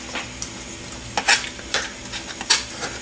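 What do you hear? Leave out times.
A sealed cardboard case of trading cards being opened by hand: scattered clicks and knocks of cardboard and packaging being handled.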